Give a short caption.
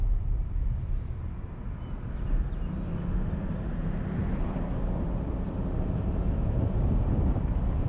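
A car driving at road speed: steady low rumble of tyres on the road mixed with wind noise.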